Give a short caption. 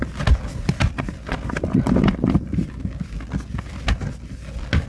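A soaked, soapy sponge being squeezed and pressed.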